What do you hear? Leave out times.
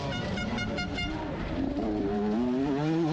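125cc two-stroke motocross bike engine being ridden hard, its revs climbing and falling again and again with throttle and gear changes.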